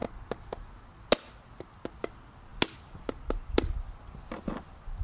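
Vietnamese bush knife striking a whole coconut again and again to crack its shell open: a string of sharp knocks, three louder blows among lighter taps.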